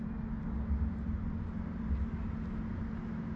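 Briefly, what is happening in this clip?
Steady city outdoor rumble of road traffic, with a constant low hum and an uneven low rumbling underneath.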